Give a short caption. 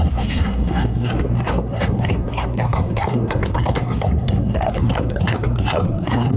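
Golden retriever eating wet raw ground meat from a ceramic slow-feeder bowl.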